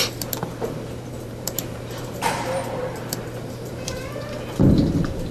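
A few faint computer mouse and keyboard clicks over a steady low electrical hum, with one dull thump just before five seconds in.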